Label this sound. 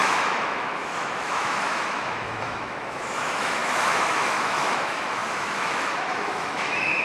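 ice skates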